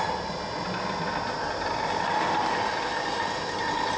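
Metal cymbal-like discs giving a steady, shimmering metallic ring with many overtones, while the smaller disc, dragged by a wire, scrapes against the larger one.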